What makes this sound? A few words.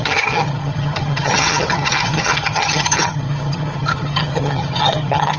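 ice chewing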